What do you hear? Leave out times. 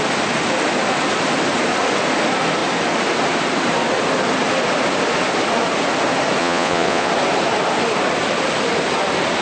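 Indoor fountain water splashing into its pool: a steady, even rushing noise.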